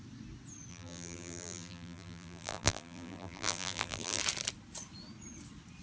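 Savannah monitor lizard biting and chewing a hornworm: one sharp snap about two and a half seconds in, then a quick run of clicks and crunches lasting about a second, over a steady low background hum.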